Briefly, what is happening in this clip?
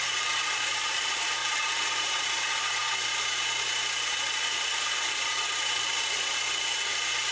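1 HP Central Machinery 4x6 metal-cutting band saw running, a loud steady whir with several tones.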